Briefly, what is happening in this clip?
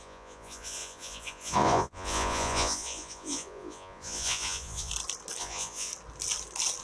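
Clear plastic wrap crinkling and rustling in irregular bursts as it is pulled and peeled off a cardboard box.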